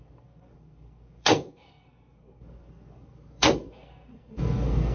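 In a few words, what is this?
handgun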